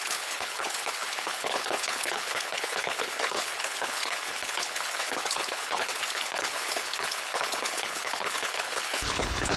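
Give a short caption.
Rain falling on the hard plastic casing of a BLUETTI AC240 portable power station and on the gravel around it: a dense, irregular run of sharp little ticks.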